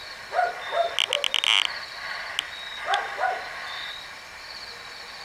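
An animal calling in short groups of two or three, over a steady high insect trill. About a second in there is a rapid run of loud, sharp clicks, and a single sharp click comes shortly after.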